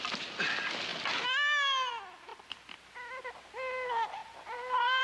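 A sharp crash right at the start, then a string of about five high, wavering cries, each under a second long, rising and falling in pitch.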